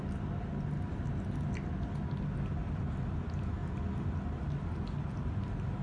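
A cat chewing flaked fish, heard as scattered small clicks over a steady low hum.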